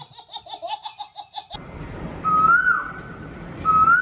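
A quick, even run of laughter, cut off abruptly under two seconds in. Then two short whistles over a steady hiss, each held and then rising at its end, about a second and a half apart.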